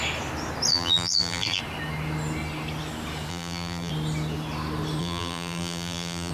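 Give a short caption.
Songbirds chirping and calling at intervals.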